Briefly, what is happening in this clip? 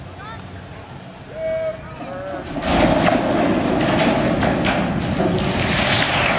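Steel water tower collapsing.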